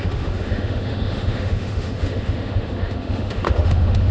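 Motorcycle engine running under way, its note rising and falling faintly, beneath heavy wind rumble on the microphone. A single sharp knock comes about three and a half seconds in.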